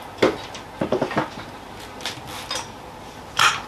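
A few light, sharp metallic clicks and taps from a hydraulic floor jack as its long handle is worked to let the axle down. One click about half a second in, a quick cluster around a second, then a sharper click near the end.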